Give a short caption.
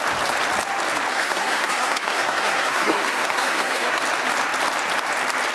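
A concert audience applauding.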